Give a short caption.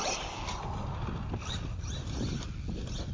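Traxxas Maxx V2 RC monster truck driving on a 160 A 8S ESC: its electric motor whines up and down in pitch over a steady low rumble, with scattered sharp ticks.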